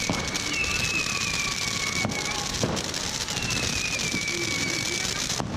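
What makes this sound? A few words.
fireworks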